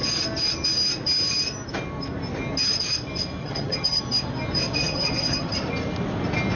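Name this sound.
train wheels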